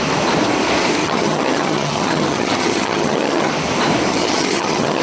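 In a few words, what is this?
printing press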